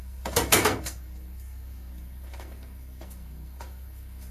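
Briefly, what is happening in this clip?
Metal clinks and clatter over a steady low hum.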